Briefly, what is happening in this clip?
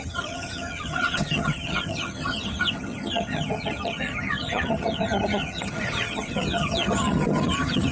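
Month-old chicks peeping constantly in quick, high chirps.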